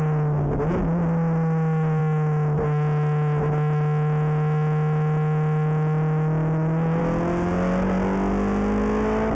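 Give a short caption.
Ferrari F430 F1's V8 engine heard from inside the cabin, running hard on track.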